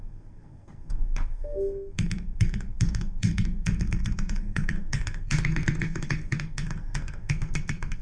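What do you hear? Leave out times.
TGR Jane V2 mechanical keyboard with lubed retooled Cherry MX Black linear switches on an aluminium plate and Cherry G81-3000 keycaps, typed on in quick, continuous runs of keystrokes.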